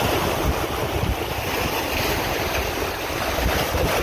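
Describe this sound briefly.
Small waves washing against a rocky shoreline, with wind gusting on the microphone.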